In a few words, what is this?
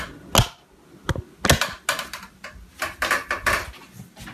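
clicks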